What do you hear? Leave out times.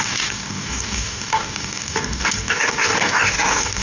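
Eggs frying in a cast iron skillet over charcoal: a steady sizzle full of crackling pops, with a metal spatula scraping under the eggs.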